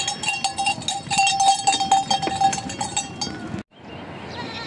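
Metal bells jangling and clanking rapidly, with a clear ringing note held in the middle, then cutting off suddenly about four seconds in.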